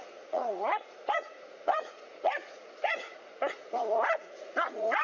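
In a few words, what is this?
dog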